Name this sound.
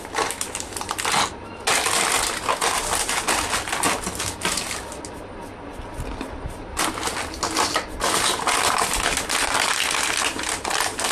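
plastic packet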